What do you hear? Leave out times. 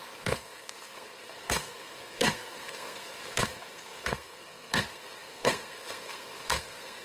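A lump of wet clay slammed down again and again onto a flat stone as it is kneaded to prepare it for pottery.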